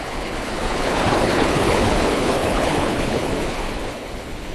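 Ocean surf breaking on a beach: a wave's rush builds and is loudest in the first half, then eases off as it washes out. Wind rumbles on the microphone underneath.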